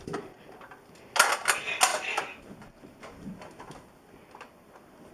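A quick run of sharp plastic clacks, half a dozen in about a second, from a toy Nerf blaster being handled and worked.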